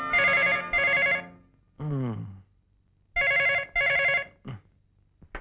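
Landline telephone bell ringing in the double-ring pattern, ring-ring, pause, ring-ring, twice. Between the two pairs there is a short falling sound, and there are a couple of brief clicks near the end.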